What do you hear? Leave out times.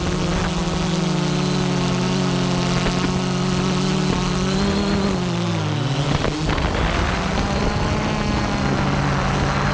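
Multirotor drone's electric motors and propellers buzzing close to the onboard camera, several tones shifting in pitch as it manoeuvres.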